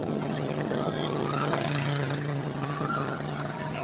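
Outdoor field hockey pitch ambience: short distant calls over a steady background, a single sharp hockey stick striking the ball partway through, and a low steady hum from about one and a half to three and a half seconds in.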